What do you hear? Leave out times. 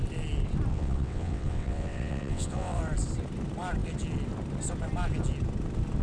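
Steady low rumble of a small motorboat under way, with wind on the microphone, beneath a man talking.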